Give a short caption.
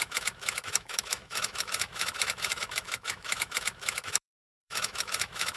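Fast, dense clicking, like typewriter keys, that goes on for long stretches.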